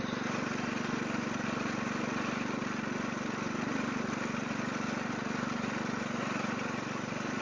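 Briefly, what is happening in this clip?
Small engine of a ride-on miniature locomotive running steadily as it pulls along the track, an even low drone with no change in speed.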